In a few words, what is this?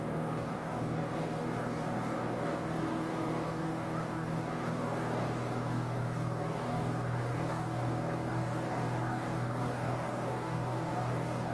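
airplane engine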